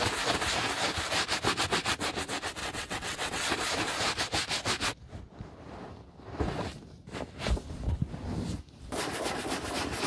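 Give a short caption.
A bristle brush scrubbing soapy lather on a leather boot in quick strokes.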